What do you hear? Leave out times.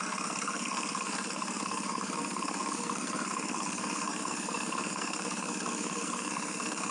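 An engine running steadily with an even, unchanging hum.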